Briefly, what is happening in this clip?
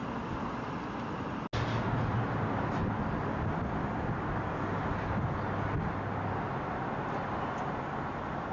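Steady city traffic noise.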